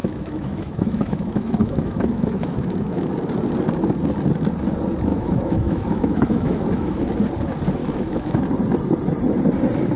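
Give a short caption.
Wheels of a pedal-powered 7¼-inch gauge rail velocipede rolling along miniature railway track: a steady rumble with frequent light clicks.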